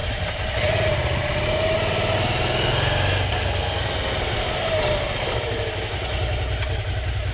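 Suzuki V-Strom 650's 645 cc V-twin engine running steadily as the motorcycle rides along.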